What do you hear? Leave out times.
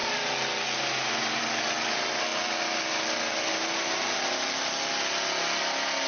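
Engines of demolition derby cars running and revving hard, their pitch slowly rising and falling over a constant loud din.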